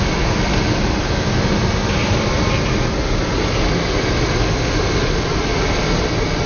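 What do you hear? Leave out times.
Steady in-flight cabin noise inside an Avro RJ85 airliner: the even rush of airflow and its four turbofan engines, with a faint high tone running through it.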